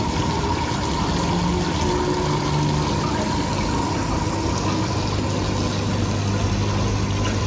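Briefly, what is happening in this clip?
Aquarium sump filter running: a steady wash of water splashing and trickling through the filter chambers, over a low pump hum.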